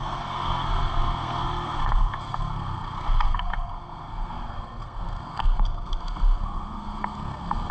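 Honda CRF110F pit bike's small air-cooled single-cylinder four-stroke engine running while riding over gravel, with scattered sharp clicks and knocks.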